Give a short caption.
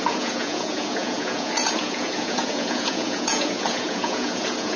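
Metal spoon clicking and scraping on ceramic saucers and a bowl, as spice powders are spooned into yogurt. The light clicks come irregularly over a steady low hiss.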